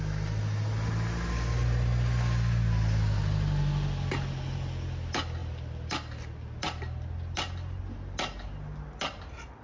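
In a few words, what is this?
pickaxe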